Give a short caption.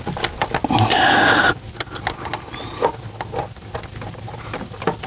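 Hands fumbling behind the intake plenum of a Mazda CX-9's 3.5-litre V6, pulling a hose and working an electrical connector loose: irregular small clicks, taps and plastic scraping, with a few longer rustles.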